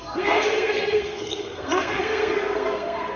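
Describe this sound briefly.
Volleyball rally on a hardwood gym court: sharp knocks of the ball being hit and players' shoes on the floor.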